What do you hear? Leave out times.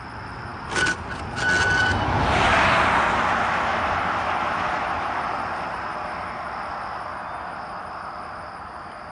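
A car passing on the highway.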